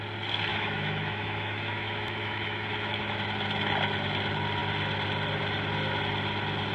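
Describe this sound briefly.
Rayco T275 tracked stump grinder's diesel engine running steadily under load as its cutter wheel grinds into a tree stump.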